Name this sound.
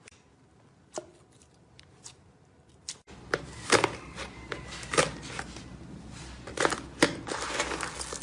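slime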